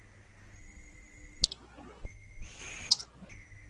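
A few sharp computer keyboard and mouse clicks over a faint steady electrical hum, with a short hiss a little after halfway.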